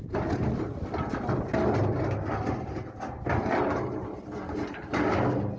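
A metal drum being tipped over and shifted into place, giving about four irregular clanking knocks and scrapes, the loudest near the middle and near the end.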